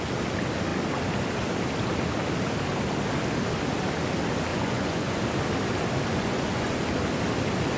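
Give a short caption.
Waterfall: falling water making a steady, even rush with no breaks or changes.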